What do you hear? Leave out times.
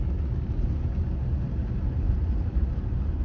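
Car driving on a paved road, heard from inside the cabin: a steady low rumble of tyres and engine.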